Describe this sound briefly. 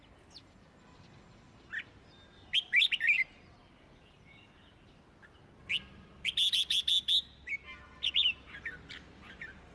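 Red-whiskered bulbul singing.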